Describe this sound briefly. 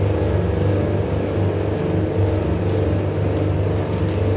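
Steady mechanical hum of a rolled ice cream machine's refrigeration compressor running under the cold plate.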